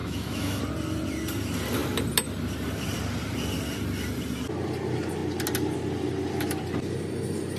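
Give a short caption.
A few sharp metallic clicks and knocks as a cast metal cylinder blank is fitted by hand into a lathe's four-jaw chuck, over a steady low background hum.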